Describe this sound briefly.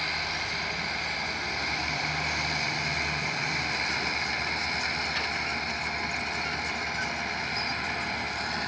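Diesel engine of a single-drum road roller running steadily while the machine works over loose soil.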